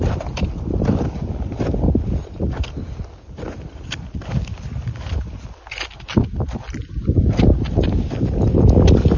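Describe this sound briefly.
Wind buffeting the microphone in gusts that swell and fade, with footsteps crunching on snow.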